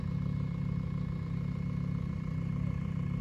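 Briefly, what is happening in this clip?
Flatbed tow truck's engine idling steadily.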